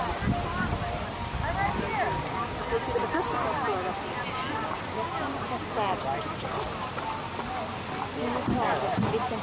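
Indistinct conversation from people close by, with a horse's hoofbeats mixed in.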